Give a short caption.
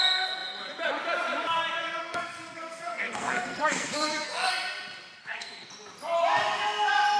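A basketball bouncing on a gym's hardwood court during a pickup game, with players' voices calling out over it.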